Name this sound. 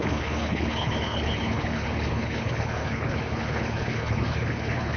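background noise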